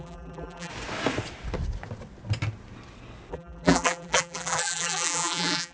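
Cardboard box flaps folded down and pressed shut, then a packing-tape gun run along the box's seam: packing tape rips off the roll with a screech for about a second, about four and a half seconds in, followed by a few clicks as the tape is cut and pressed down.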